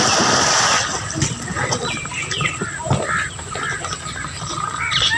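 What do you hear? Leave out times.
Birds calling in a rice field.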